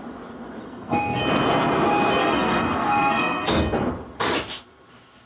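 A two-note door chime sounds three times over station noise on a Tokyu 3020-series train, then two heavy thumps as the doors slide shut before departure.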